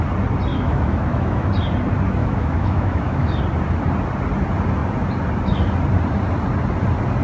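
Steady low rumble of wind on the microphone in a sandstorm, with a few faint, short high chirps.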